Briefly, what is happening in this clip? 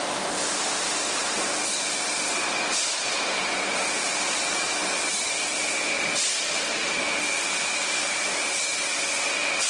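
PET bottle filling-line machinery running: a steady hiss and spray.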